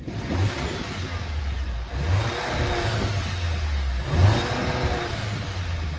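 A VW Tiguan 162TSI's 2.0-litre turbocharged four-cylinder is revved twice with the car standing still, each rev rising and falling back, through the stock exhaust with its factory resonator and fake tips.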